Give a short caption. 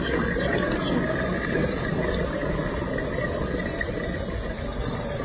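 Water splashing and pouring in a sink basin as a hand scoops it over a bathing baby monkey, in irregular splashes.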